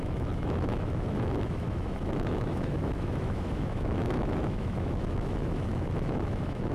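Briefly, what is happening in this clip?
Steady, loud wind buffeting on an action camera's built-in microphone while it travels along a road at speed, over the running of the vehicle carrying it.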